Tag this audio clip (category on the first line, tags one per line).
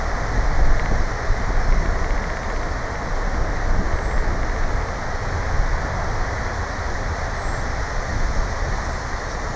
Soundscapes > Nature
alice-holt-forest
field-recording
natural-soundscape
nature
phenological-recording
raspberry-pi
soundscape